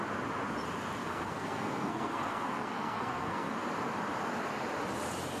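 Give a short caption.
Steady, loud rush of freeway traffic from Interstate 405: an even wash of tyre and engine noise with no single vehicle standing out.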